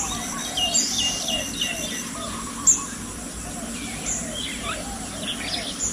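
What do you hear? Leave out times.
Several wild birds calling and chirping over one another: quick high chirps and whistles, with strings of short lower notes, over a steady low background rumble.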